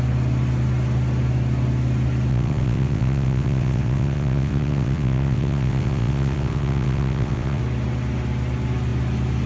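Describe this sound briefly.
Airboat engine and propeller running at speed, a loud steady drone.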